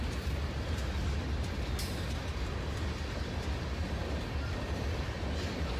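Freight train's tank cars and hopper car rolling past: a steady low rumble of steel wheels on rail, with a few sharp metallic clicks, the clearest about one and a half seconds in.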